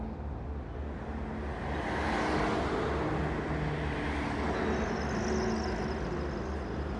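Road traffic: a van drives past close by. The noise of its tyres and engine swells about two seconds in, is loudest around three seconds, then slowly fades over a steady low traffic hum.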